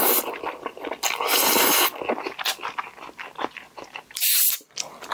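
A person slurping pasta noodles off chopsticks, two long slurps in the first two seconds, then chewing with small wet clicks and a short hiss near the end.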